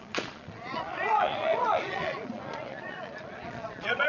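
A bat hitting a pitched baseball: a single sharp crack, then voices calling out about a second later.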